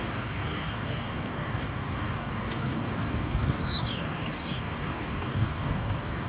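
The Israel Aircraft Industries Astra SPX business jet's twin Honeywell TFE731 turbofans running at low power as it rolls along the runway, heard from a distance as a low, steady rumble. A few bird chirps come in around the middle.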